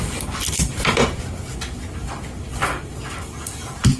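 Sharp little clicks of a lock cylinder and its key being handled and worked, strongest about half a second in, then a knock near the end as the lock is set down on a table.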